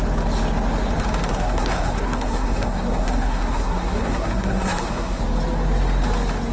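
MAZ diesel city bus running and driving, heard on board: a steady low engine rumble with a few brief clicks or rattles.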